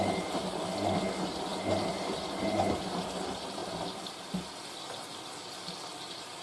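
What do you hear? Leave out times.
Hotpoint 9530W washing machine taking in water for a rinse.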